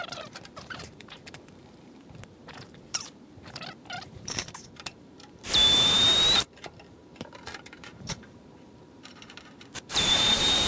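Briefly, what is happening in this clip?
Aluminium battery box and firewall parts being handled, with scattered clicks, rattles and a few squeaks.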